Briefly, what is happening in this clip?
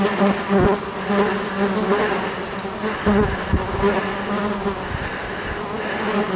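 Steady buzzing of flying insects, a slightly wavering drone that holds the whole time.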